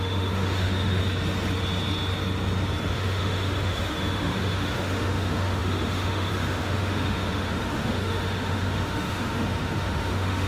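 Two Sonalika diesel tractors hitched back to back, both engines running hard under heavy load as they pull against each other in a tug-of-war. A loud, steady engine noise with no let-up.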